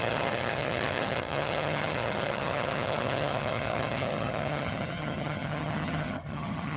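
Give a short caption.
A CC-130 Hercules's four turboprop engines and CF-18 Hornet jets flying past together in refuelling formation: a steady, loud aircraft engine roar.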